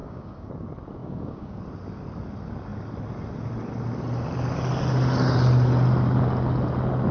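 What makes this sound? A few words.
bicycle riding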